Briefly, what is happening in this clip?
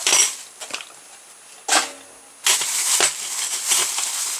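A cardboard box being opened and a clear plastic bag of small parts pulled out and handled, crinkling and rustling in several short bursts.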